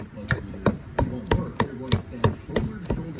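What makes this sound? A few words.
knife chopping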